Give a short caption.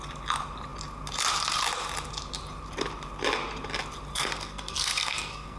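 Close-up crunching and chewing of deep-fried crispy pork knuckle with its crackling skin, in many irregular crisp bites with mouth sounds between them.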